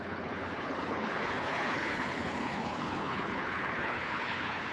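A steady rushing noise from a passing vehicle, swelling over the first two seconds and then holding.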